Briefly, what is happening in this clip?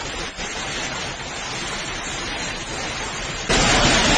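Storm wind and heavy rain buffeting a phone microphone as a steady rushing noise.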